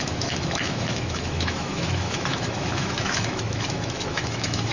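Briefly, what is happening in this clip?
A spatula scraping and knocking against a metal saucepan as thickening cornflour custard is stirred briskly.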